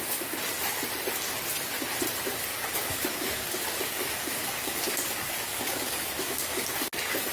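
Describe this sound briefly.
Steady rain falling, with many separate drop hits heard through the hiss.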